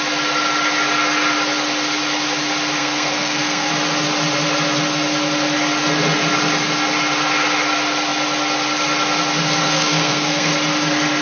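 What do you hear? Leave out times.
Homemade belt surface grinder running: the motor and abrasive belt over the contact wheel give a steady hum with one constant tone and a hiss of grinding as the belt works a flat bar on the magnetic chuck.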